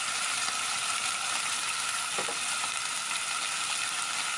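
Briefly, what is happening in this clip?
Chicken wings and drumsticks sizzling steadily as they fry in a nonstick pot, with a few taps and scrapes of a spatula turning them.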